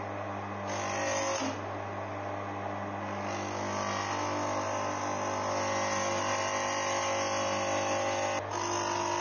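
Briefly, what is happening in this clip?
INGCO electric motor spinning a sanding disc with a steady hum, with repeated stretches of abrasive grinding as the steel hacksaw frame is pressed against the sandpaper to sand it down.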